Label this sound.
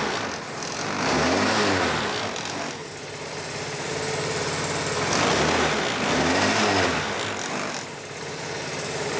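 scooter engine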